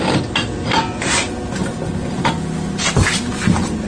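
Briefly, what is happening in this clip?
Scattered metallic clinks and knocks of a wrench being set on and worked against the threaded pipe fitting of a Quincy QT7.5 compressor pump's air filter.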